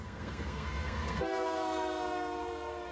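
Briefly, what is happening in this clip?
Diesel freight locomotive's multi-note air horn: a short blast.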